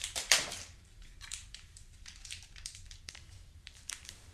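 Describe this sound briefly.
A wooden dresser drawer being opened and rummaged through: scattered small clicks and knocks of things being moved.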